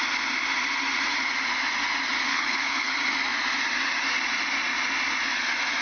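Steady loud hiss of AM receiver static from the General Stonewall Jackson ten-meter base radio's speaker, with the volume turned up and no station coming through.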